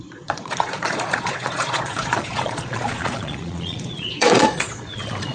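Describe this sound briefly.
Dishes being washed by hand in basins of water: a stainless steel pot, plates and bowls clink and knock together.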